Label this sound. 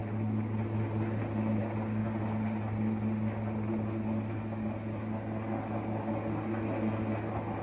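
engine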